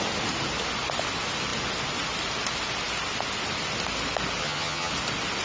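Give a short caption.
Steady rain hiss.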